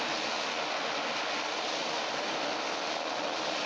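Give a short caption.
Steady noise of aircraft engines at taxi power: a Boeing 737's jet engines running at idle as it taxis to the gate.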